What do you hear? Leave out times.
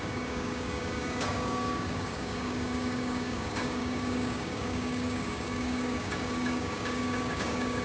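Horizontal hydraulic baler running: a steady mechanical hum from its hydraulic pump and motor.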